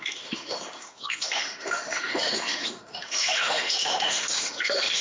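Chicken stock poured in a stream from a tilted pot into a large metal pot, the meat held back with a slotted spoon: a steady splashing trickle of liquid that grows louder about three seconds in.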